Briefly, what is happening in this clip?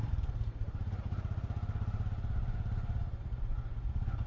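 Small motorcycle engine running as it rides along a paved street, its pitch rising and falling with the throttle over a steady low rumble.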